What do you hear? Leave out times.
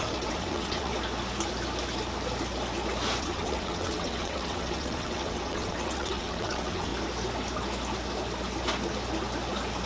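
Steady trickle of water running in aquarium tanks' filtration, over a low steady hum.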